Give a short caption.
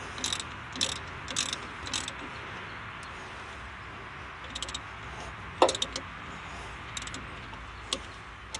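Ratchet wrench clicking in quick runs as a battery terminal bolt is tightened, with a few sharper metal clacks of the wrenches on the terminal.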